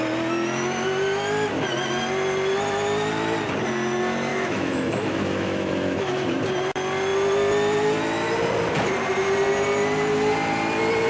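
V8 touring car's V8 engine heard from inside the cockpit, accelerating hard: its pitch climbs steadily, then drops back at each of several upshifts.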